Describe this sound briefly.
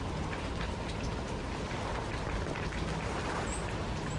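Melting snow dripping gently off a roof: scattered, irregular drips and taps over a steady low background hiss.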